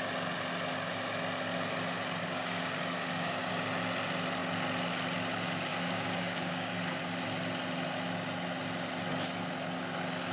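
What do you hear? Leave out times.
Sperry-New Holland 1880 Crop Cruiser forage harvester chopping corn under load: its Caterpillar V8 diesel runs at a steady pitch under a dense whir from the cutterhead and blower. An International Harvester tractor pulling the silage trailer alongside runs with it.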